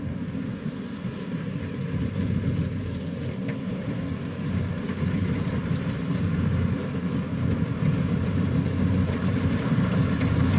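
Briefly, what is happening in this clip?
Rice combine harvester's engine running steadily, growing louder as the machine drives closer.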